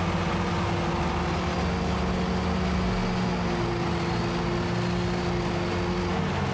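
Off-road vehicle's engine running loud at steady, held revs, its pitch dipping slightly near the end.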